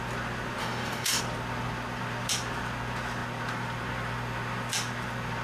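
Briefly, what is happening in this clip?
Kitchen scissors snipping kimchi in a bowl.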